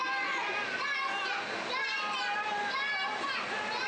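A young child's excited high-pitched squeals and laughter over the steady rush of air from a hurricane simulator's fan.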